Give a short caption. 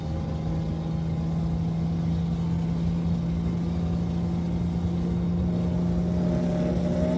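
A motor vehicle engine: first a steady low hum.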